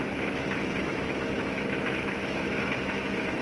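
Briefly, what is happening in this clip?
A boat's engine running steadily, a low droning hum with a constant rush of noise over it.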